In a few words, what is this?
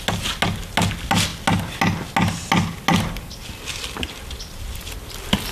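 mallet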